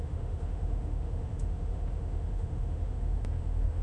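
Steady low background hum, with two faint clicks, one about a third of the way in and one near the end.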